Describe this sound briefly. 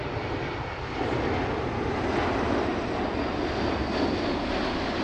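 Boeing C-17 Globemaster III's four Pratt & Whitney F117 turbofan engines as the jet flies a low, steep bank close by.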